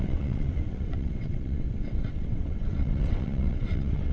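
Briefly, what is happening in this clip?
Airflow of a paraglider in flight buffeting the microphone of a selfie-stick camera: loud, steady wind noise, heaviest in the low end, with a few faint clicks.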